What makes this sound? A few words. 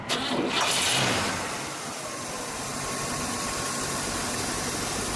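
car engine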